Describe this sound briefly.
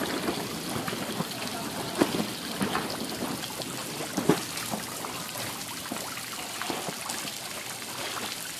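Water trickling steadily into a fish pond.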